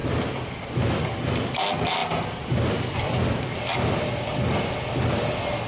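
Cordless drill-driver running in short uneven pulses, driving M5 screws through a stainless steel hinge, with two sharp clicks about two seconds in and again near four seconds.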